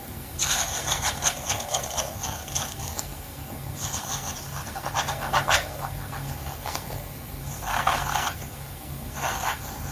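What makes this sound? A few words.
marker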